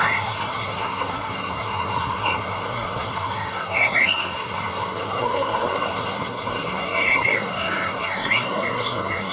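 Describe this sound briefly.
Killer whale calls: scattered short whistles that rise and fall in pitch over a steady hiss.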